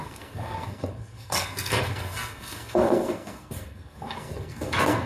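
Stainless steel dog bowls clanking and a metal spoon scraping in a bowl while Rottweiler puppies eat from them, with a string of knocks and clatters; the loudest is a single ringing clang about three seconds in.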